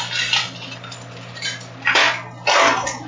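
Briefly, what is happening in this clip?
Topps Chrome trading card packs being opened and handled by hand.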